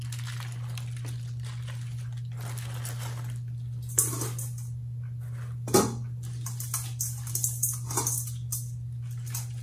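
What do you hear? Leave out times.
Halved napa cabbages being cut and handled.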